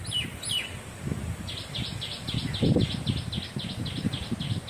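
A bird calling outdoors: two quick downward-sliding whistles, then a fast run of short, repeated high notes, about five a second, over a low rumble of wind on the microphone.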